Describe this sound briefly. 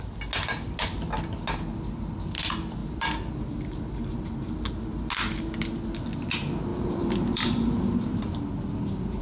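Dungeness crab leg shells cracking and snapping as they are broken apart by hand: a string of sharp, separate cracks.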